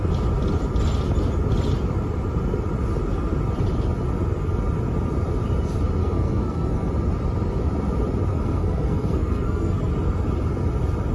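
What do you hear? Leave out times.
Interior of a Volvo double-decker bus with an Alexander ALX400 body, cruising.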